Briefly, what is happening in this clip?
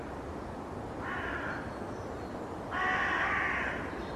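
Crows cawing, about six harsh calls spaced irregularly.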